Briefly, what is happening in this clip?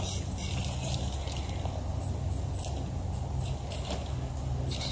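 Radio-controlled scale crawler truck inching up a fallen tree trunk: a low, faint electric drivetrain hum that swells and eases with the throttle, with scattered small clicks and crackles as the tyres grip and scrape the bark.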